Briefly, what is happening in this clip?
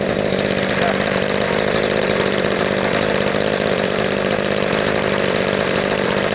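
Small engine of a radio-controlled Piper Cub tow plane running steadily in flight.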